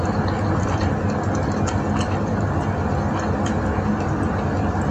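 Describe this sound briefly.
Eating by hand: faint scattered clicks and crackles of fingers picking at fried dried fish and rice.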